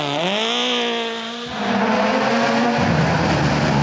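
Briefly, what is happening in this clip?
Turbocharged four-cylinder rally car engines at full attack on a tarmac stage. The pitch falls and climbs with gear changes.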